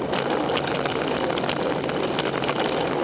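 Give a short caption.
Mountain bike riding down wet, muddy singletrack, heard from a camera mounted on the bike or rider: a steady rushing noise of tyres and air, broken by many sharp clicks and rattles as the bike jolts over the trail.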